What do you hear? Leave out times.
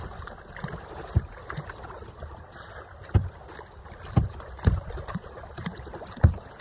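Plastic kayak moving on a choppy river.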